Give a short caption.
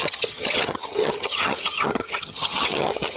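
Close-miked crunching and chewing of soft, snowy shaved ice dusted with matcha powder: a dense, rapid crackle of bites that does not let up. A metal spoon scrapes and scoops ice in a plastic tub between mouthfuls.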